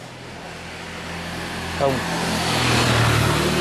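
A motor vehicle driving past: a steady engine hum with road noise that grows louder, loudest about three seconds in.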